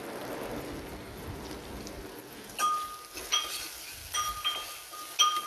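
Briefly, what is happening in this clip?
Lemongrass, garlic, chilies and kaffir lime leaves sizzling in oil in a small clay pot, stirred with a metal ladle.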